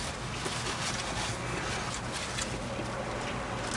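Low steady background noise inside a car, with a few faint small clicks and rustles.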